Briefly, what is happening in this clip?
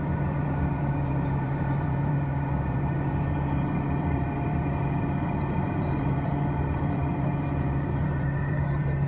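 Cockpit noise of a Piper Malibu JetProp DLX in flight: its Pratt & Whitney PT6A turboprop and propeller make a steady, loud low drone with a fainter steady whine above it.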